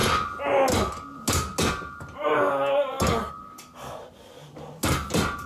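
Plate-loaded leg-curl attachment of a weight bench thunking and knocking on each fast rep of hamstring curls, with strained grunts of effort between the knocks. The reps stop for a short lull about three seconds in, then start again.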